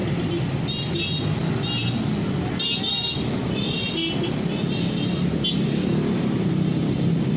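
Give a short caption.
A stream of small motorcycles and scooters passing close by, their engines running in a continuous rumble.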